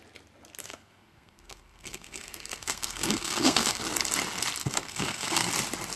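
Cellophane shrink wrap crinkling and tearing as it is pulled off a cardboard box. It starts as a dense crackle about two seconds in, after a near-quiet start.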